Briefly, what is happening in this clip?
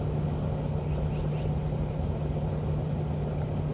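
A steady low hum and rumble with one droning tone.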